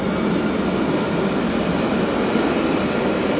Jaffa St, Jerusalem, Israel - Jaffa St. Jerusalem
Jaffa St. Jerusalem
Tram station
Recoded by Hila Bar-Haim
מחוז ירושלים, ישראל, November 2019